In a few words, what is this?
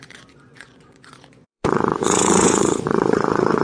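cat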